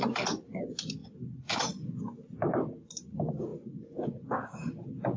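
Computer keyboard keystrokes and mouse clicks, a few irregular clicks spread across the moment.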